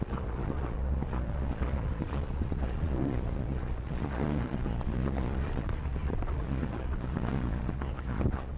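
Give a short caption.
Heavy wind buffeting the microphone of a rider-mounted camera as a horse gallops over grass, with its hoofbeats coming through underneath.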